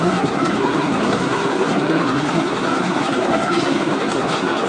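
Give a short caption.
Lift concrete mixer running steadily, its engine and turning drum making a continuous mechanical drone, with a few short clatters as pans of stone aggregate are tipped into the drum.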